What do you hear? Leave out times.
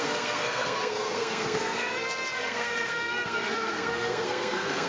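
Several kart cross buggy engines racing on a dirt track. Their overlapping notes rise and fall as the karts accelerate past in a pack.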